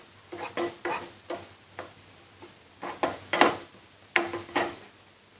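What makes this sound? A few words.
spatula in pan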